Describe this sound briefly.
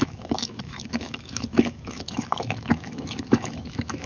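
Close-miked wet chewing of soft rice cakes and sausage in a sticky spicy sauce.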